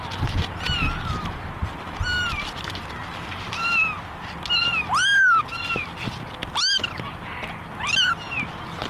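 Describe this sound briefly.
Young kittens meowing over and over: short, high-pitched calls that rise and fall in pitch.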